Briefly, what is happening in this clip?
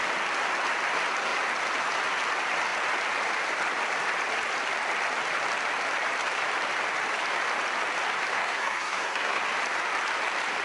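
A large audience applauding steadily.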